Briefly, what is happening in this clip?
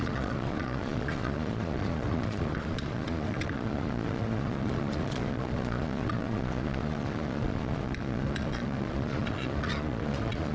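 A steady machine hum, like a running fan, with scattered sharp clicks and snips of kitchen shears and tongs cutting roast goose on a ceramic plate.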